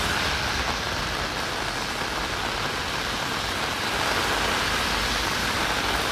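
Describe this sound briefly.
Heavy rain falling and splashing, a steady dense hiss that does not let up.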